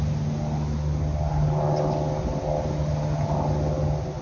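An engine running steadily, a low even hum that drops away near the end.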